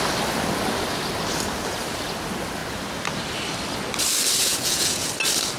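Steady wash of sea waves and wind, with a brief swishing noise about three and a half seconds in and a couple of sharp clicks around it.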